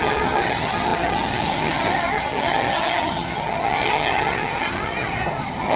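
Several 1/8-scale nitro buggy engines buzzing high around the track, their pitch rising and falling constantly as they rev and back off through the corners and jumps. One revs louder, in quick rising sweeps, near the end.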